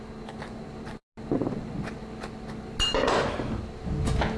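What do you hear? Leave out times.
Kitchen clatter of utensils and pans knocking.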